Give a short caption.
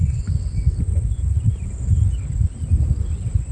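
Outdoor ambience: a low, uneven rumble under a steady high insect-like hum and faint chirps.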